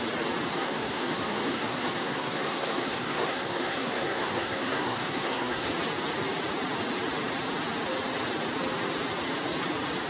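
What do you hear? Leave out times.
Heavy rain pouring steadily onto a concrete street, a dense, even hiss of splashing water.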